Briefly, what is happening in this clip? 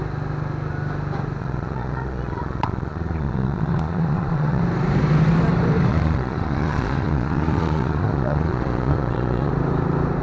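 Motorcycle engine running steadily while climbing, with wind and road noise.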